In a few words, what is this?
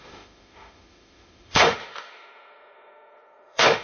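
rifle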